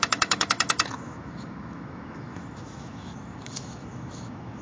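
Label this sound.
motorcycle throttle body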